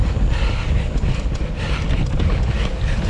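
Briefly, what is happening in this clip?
Wind buffeting a GoPro Hero 11 Black's microphone as a mountain bike rides at speed, a steady low rumble.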